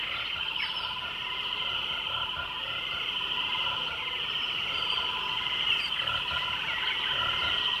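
A steady, dense chorus of chirping animal calls, with a continuous high chirring and a lower pulsing call underneath.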